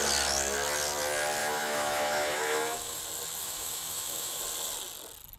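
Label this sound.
cordless ratchet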